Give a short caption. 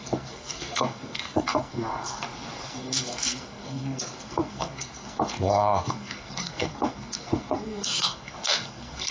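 Metal chopsticks clicking against dishes and tearing into a crisp pan-fried potato pancake, with chewing, in short scattered clicks and knocks.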